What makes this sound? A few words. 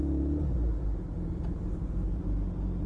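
motorcycle engine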